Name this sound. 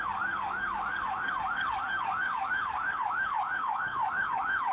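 police siren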